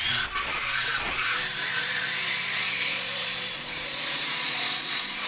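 Corded electric drill running steadily with a high whine, its bit boring a hole through a metal sliding-door handle rail, with metal shavings coming off.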